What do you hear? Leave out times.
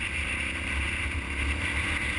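Wind rushing over the microphone of a camera moving along an asphalt road, with a low road rumble beneath.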